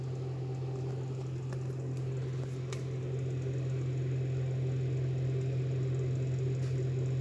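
A steady low mechanical hum, growing slightly louder, with a couple of faint clicks about one and two and a half seconds in.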